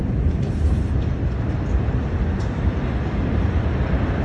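Steady low rumble in the aftermath of a massive explosion, with the air buffeting the phone's microphone.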